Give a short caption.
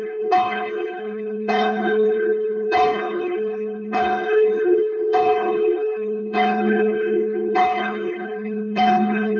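Medium-small church bell swinging.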